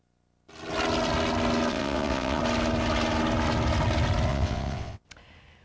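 Propeller aircraft engine running at a steady speed. It starts abruptly about half a second in, after a moment of silence, and cuts off suddenly near the end.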